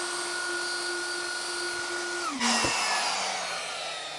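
Festool plunge router with a 1/16 inch bit running at full speed, routing a narrow blade-switch slot through 1/8 inch acrylic against a bushing guide. About two and a half seconds in it is switched off and winds down with a falling whine.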